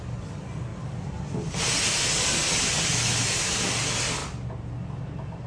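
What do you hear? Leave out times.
Pressure cooker whistle going off.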